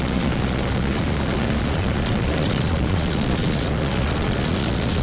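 Steady drone of a sailboat's engine as it motors under bare masts, mixed with a dense rush of wind and water noise.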